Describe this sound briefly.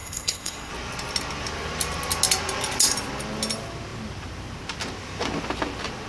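Scattered small metal clicks and clinks as bolts, washers and nuts are handled and fitted by hand onto a metal TV mount bracket.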